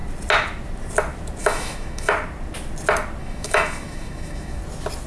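Kitchen knife slicing a garlic clove on a wooden cutting board: separate sharp cuts about one every half-second, with about six clear strikes and then a few fainter ones near the end.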